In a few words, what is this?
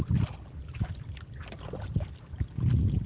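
wind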